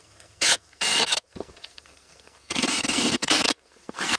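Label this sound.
building materials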